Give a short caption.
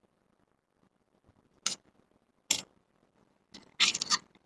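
Steel spoon scraping and clinking against a small steel bowl while stirring a thick spice stuffing, in short strokes.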